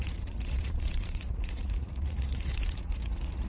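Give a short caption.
Car driving at highway speed, heard from inside the cabin: a steady low road-and-engine rumble with a hiss of wind and tyres that flutters unevenly.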